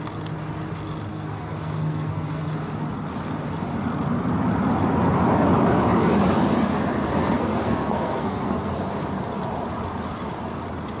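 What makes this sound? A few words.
car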